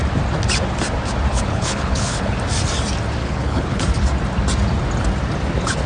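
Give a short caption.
Fingers pressing and rubbing a stick-on emblem onto a car's front grille: scattered short rubs and taps over a low steady hum.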